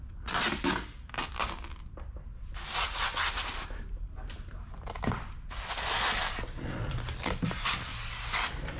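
Handheld pump sprayer spraying liquid under a lifted sheet of paint protection film, in about five short hissing bursts.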